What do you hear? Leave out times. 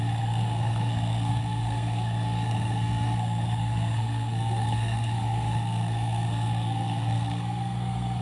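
New Holland 1545 rice combine harvester working in the field: its diesel engine and threshing machinery run steadily, a constant drone with a steady higher whine over it.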